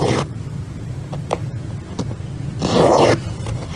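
Cotton embroidery floss being pulled through 14-count aida fabric: a short swish at the start and a longer, louder one about three seconds in, with a few faint ticks between.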